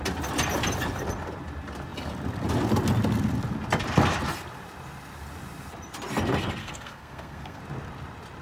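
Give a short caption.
Split rear-loader garbage truck working at the curb: the engine runs under the hydraulic packer while carts are emptied into the hopper, with bangs and clatter of trash and carts and some squealing.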